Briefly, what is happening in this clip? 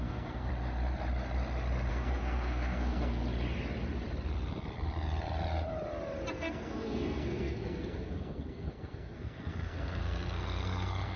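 A procession of diesel tractors driving past one after another, engines running steadily with gliding pitch as each passes. Short horn toots sound among them.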